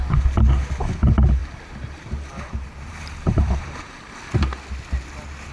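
Water splashing and slapping against the boat's side in irregular bursts, loudest in the first second and a half, with smaller splashes about three and a half and five seconds in; wind rumbles on the microphone.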